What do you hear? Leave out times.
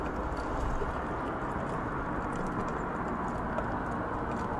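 Great tit and Eurasian tree sparrows at a wooden feeder.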